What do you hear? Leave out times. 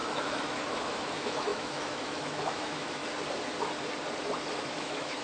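Aquarium aeration bubbling steadily, with many small bubble pops over a continuous watery rush and a steady low hum.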